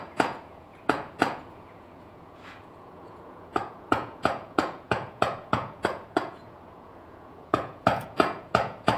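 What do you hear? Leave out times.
Carver's round dummy mallet striking a tungsten-carbide chisel to cut limestone.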